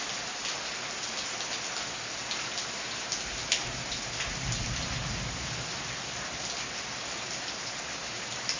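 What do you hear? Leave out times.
Steady heavy rain falling on trees, garden foliage and a concrete path, with individual drops ticking now and then.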